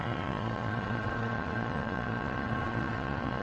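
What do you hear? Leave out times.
Electric hair clippers buzzing steadily as they cut hair.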